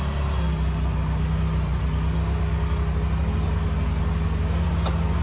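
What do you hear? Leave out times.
Polaris RZR Pro XP Turbo side-by-side's turbocharged twin-cylinder engine running under throttle on the trail, its revs rising and falling steadily.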